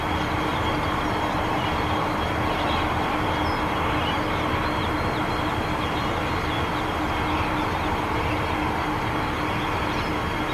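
Diesel-electric freight locomotives idling at a standstill: a steady engine rumble with a constant hum. A few faint bird chirps come about two and a half to four and a half seconds in.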